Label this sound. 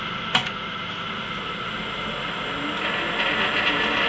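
lathe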